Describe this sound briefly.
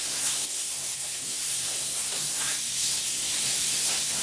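Kobe beef steak sizzling steadily on a hot steel teppanyaki griddle as it is cut and pushed about with a knife and carving fork.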